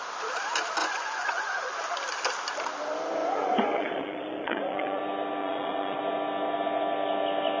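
Electric motor and gearbox of an RC scale truck whining steadily at one speed, starting about halfway in after soft outdoor rustling and a few clicks.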